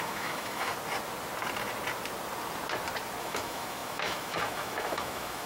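Light, irregular clicks and taps of a chip-extractor tool being fitted around a socketed ROM chip on a Commodore 64 motherboard, the sharpest click about three and a half seconds in.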